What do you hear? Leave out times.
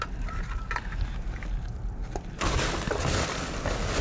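Plastic bags rustling and crinkling in irregular bursts as they are handled and shifted, with a few sharp crackles and a faint low hum underneath.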